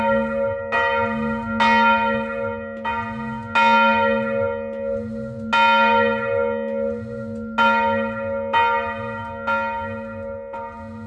Escautpont US, Escautpont, France - Escautpont (Nord) - église St-Armand
Escautpont (Nord)
église St-Armand
Volée cloche grave